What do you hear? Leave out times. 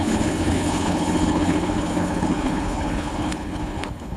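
Class 185 diesel multiple unit moving away from the platform, its diesel engines running with a steady low drone over wheel and rail rumble.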